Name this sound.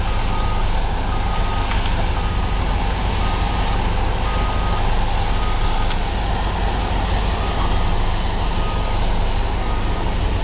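shovel logger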